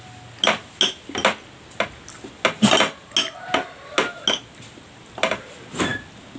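Metal spoon clinking and scraping against a ceramic plate while eating, about fifteen sharp, irregular clinks, some with a short ring.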